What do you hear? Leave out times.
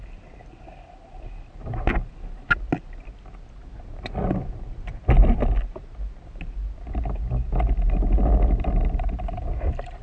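Muffled underwater water noise picked up by a speargun-mounted camera in its housing: low swells of rushing water as a freediver swims, with scattered sharp clicks and knocks.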